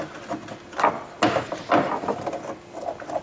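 Small clicks, taps and scrapes of a roof-rack bracket being worked by hand into place inside a Jeep's roll bar, with three sharper knocks in the middle.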